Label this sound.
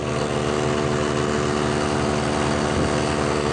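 truck engine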